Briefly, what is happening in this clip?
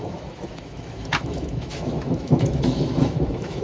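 Rain from a hailstorm falling and dripping.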